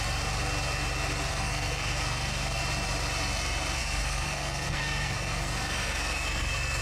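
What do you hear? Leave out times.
Remote-controlled mower's engine running steadily as it cuts tall grass on a slope, with a faint higher whine that rises and falls now and then.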